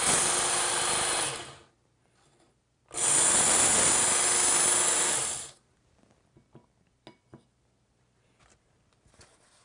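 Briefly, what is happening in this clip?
Work Sharp Ken Onion Edition belt sharpener at slow belt speed grinding a steel knife edge.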